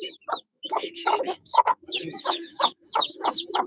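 Chicks peeping in a rapid series of short, high, downward-slurred cheeps, coming faster in the second half, mixed with an Aseel hen's low clucking.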